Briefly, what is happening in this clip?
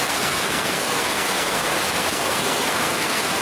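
River water pouring over a low rocky waterfall: a constant, even rushing with no breaks or changes.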